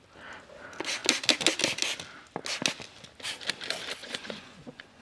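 A run of short, scratchy hissing and rustling bursts from hands-on work with wet paint protection film on a steel bumper. The bursts come in a quick cluster about a second in and again from about three to four and a half seconds.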